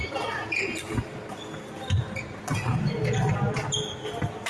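Badminton rally: rackets striking a shuttlecock in sharp cracks, players' shoes squeaking on the wooden court floor, and footsteps thudding on it.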